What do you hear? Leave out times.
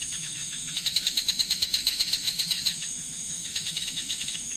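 Chorus of calling insects.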